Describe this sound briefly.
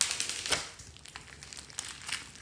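Hands kneading and squeezing a large lump of fluffy slime with beads and clay mixed in, giving irregular sticky crackles and pops.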